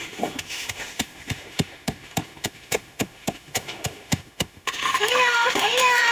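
Wooden pestle pounding garlic, ginger and raw turmeric in a clay mortar, knocking steadily about three times a second. About four and a half seconds in, voices join in the background.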